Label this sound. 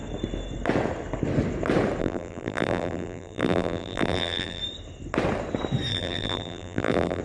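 fireworks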